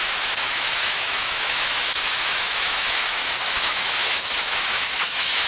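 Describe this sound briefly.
A terrier moving through grass close to the microphone: irregular rustling of grass and fur.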